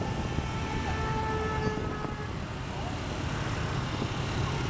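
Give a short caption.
Motorbike and scooter traffic running steadily, heard from a moving scooter, with a dense low rumble.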